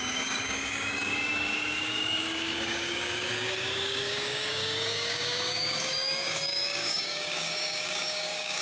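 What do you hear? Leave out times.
Electric hand mixer whipping cream and sugar in a glass bowl, its motor whining steadily.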